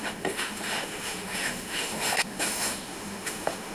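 A hand squishing and rubbing flour into a wet mix in a plastic bowl, bringing a bread dough together: soft rustling and squelching with scattered light clicks, and one sharper knock against the bowl a little past halfway.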